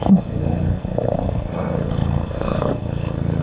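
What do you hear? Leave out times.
Sphynx cat purring steadily while being stroked, a low continuous rumble.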